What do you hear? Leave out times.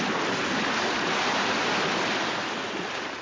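A sailing ship's bow wave washing and hissing under the bow at about 4 knots, heard from the bowsprit.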